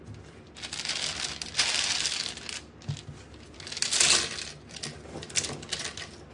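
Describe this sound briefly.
Hands unboxing and handling a puzzle toy: scattered light clicks and taps of small pieces.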